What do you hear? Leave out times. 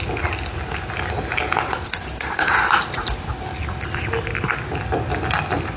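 Orange tabby cat eating dry kibble from a ceramic bowl: faint, irregular crunching.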